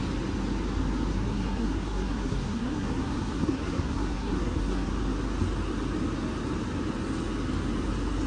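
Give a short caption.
Steady hum and whir of running machinery with fans, unchanging throughout, with a few faint ticks.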